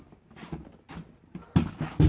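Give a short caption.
Scattered knocks, taps and rustling from a person moving about and handling things.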